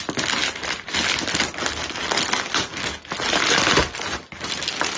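Plastic postal mailing bag crinkling loudly, with rapid crackles, as it is torn open and the packaging inside is pulled out.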